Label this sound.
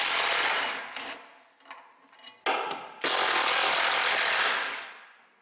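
impact wrench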